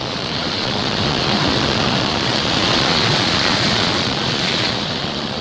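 Storm waves of a rough sea breaking on a rocky shore: a steady rushing surf that swells a little towards the middle.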